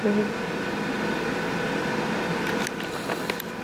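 A steady mechanical hum with a few light clicks in the second half.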